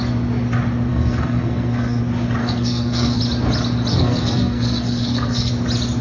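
Horse's hoofbeats cantering on soft arena sand, faint and regular, over a steady low hum. From about three seconds in, a quick repeated high chirping joins it.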